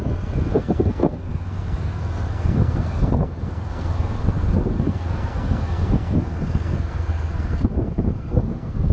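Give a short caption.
Honda CBF 500 parallel-twin engine running under way at low town speed, a steady low hum under heavy wind buffeting on the action camera's microphone.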